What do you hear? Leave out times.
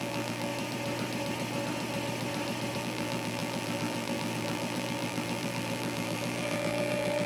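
Metal lathe running with a high-speed steel boring bar taking an interrupted cut through a keyed sprocket bore: a rapid, regular beat each time the tool crosses the keyway, over the steady running of the lathe.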